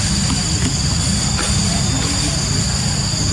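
A steady, high-pitched insect chorus, two shrill tones held without break, over a low steady rumble, with a few faint soft ticks.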